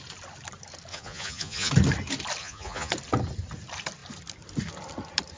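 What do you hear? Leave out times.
Water sloshing against a small fishing boat's hull, with scattered knocks and clicks from gear and the deck.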